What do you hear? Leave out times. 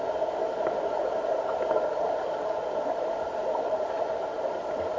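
Steady mechanical hum heard underwater in a deep diving pool, even in level, with a few constant high tones running above it.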